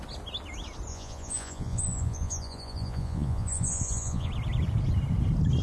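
European robins calling in short, high, varied twittering phrases during a territorial dispute. A low rumble underneath grows louder toward the end.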